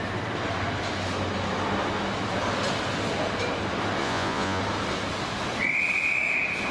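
Container wagons of a freight train rolling past at speed, a steady rumble and rattle of wheels on track. Near the end a single high squeal sounds for about a second.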